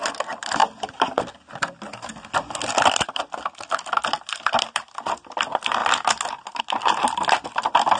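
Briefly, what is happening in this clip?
Plastic blister packaging and a cardboard toy box being handled and opened: many quick crinkles, clicks and taps.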